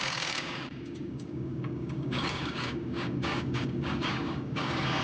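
Cordless power tool running in short bursts, then a quick run of clicking strokes, as it loosens the bolts on a race car's rear shocks and upper trailing arms.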